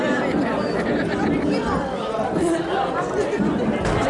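Chatter of a seated audience: many people talking at once in a large hall.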